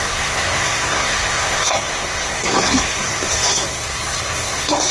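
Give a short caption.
Shredded cabbage and vegetables sizzling steadily in oil in a metal karahi.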